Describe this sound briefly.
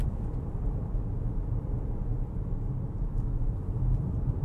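2018 Volkswagen Tiguan on the move: a steady low rumble of tyres on the road and wind, with a few faint ticks.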